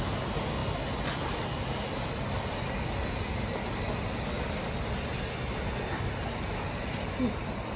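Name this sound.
wind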